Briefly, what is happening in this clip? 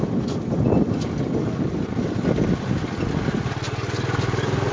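Small motorcycle engine pulling a sidecar taxi, heard from the passenger seat under the canopy.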